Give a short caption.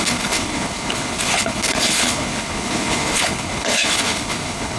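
Thick cardboard hexagonal game tiles handled one at a time, giving faint irregular clicks and light scrapes as they slide against each other and are set onto the stack.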